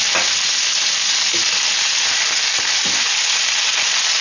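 Boerewors sausages frying in a pan, a steady sizzling hiss as they brown. A few light clicks come from a fork turning them against the pan.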